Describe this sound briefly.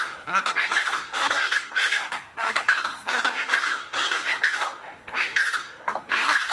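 White-bellied bustards calling together.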